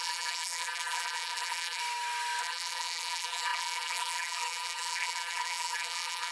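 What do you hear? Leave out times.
A cloth rag scrubbing and wiping the painted metal head of a milling machine, a continuous scratchy rubbing, with a couple of sharp clicks. A steady high whine at one pitch runs underneath.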